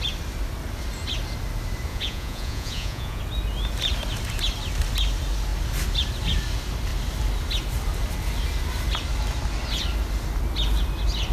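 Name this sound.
bird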